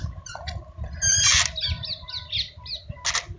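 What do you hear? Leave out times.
Scattered clicks and scrapes with a faint low rumble as a homemade RC car, weighed down with bricks and an iron weight, reverses over concrete.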